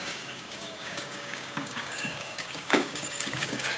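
A puppy's paws and claws clicking and scuffing on a wooden deck, with one louder knock about three seconds in.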